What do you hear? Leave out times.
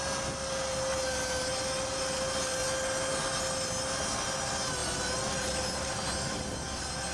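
The Cummins four-cylinder diesel engine of a 1993 Blaw-Knox PF410 tracked asphalt paver running while the paver drives on its tracks, with a steady whine over the engine.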